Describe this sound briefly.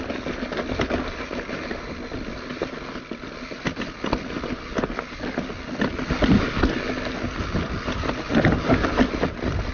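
Bicycle riding noise: tyres rolling and wind buffeting the microphone, a steady noisy rumble with gusty low surges.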